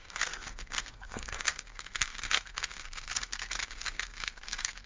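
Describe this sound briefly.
Close-miked handling sounds.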